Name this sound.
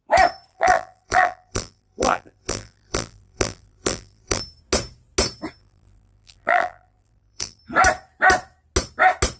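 hammer and chisel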